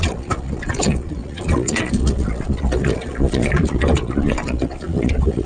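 Scattered clicks and knocks of handling a fishing rod and a just-caught small flounder, two sharper clicks about a second and two seconds in, over a steady low rumble.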